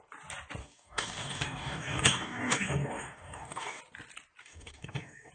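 Packaging being peeled and pulled open, with plastic film or tape crackling and rustling in irregular bursts and two sharper cracks near the middle.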